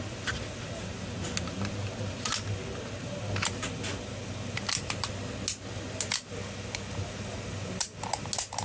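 Sharp metallic clicks and clacks of a Beretta M9A4 pistol being reassembled and handled: the slide going back onto the frame and steel parts seating. Single clicks come every second or so, then a quick run of them near the end.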